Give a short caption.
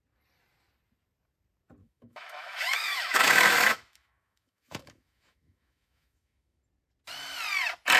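Cordless drill-driver driving screws into rough-cut lumber in about six short runs, the motor's whine rising and falling in pitch as each screw goes in. There are short pauses between the runs.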